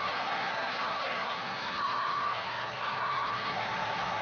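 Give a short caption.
Fire trucks' engines running steadily at a fire scene.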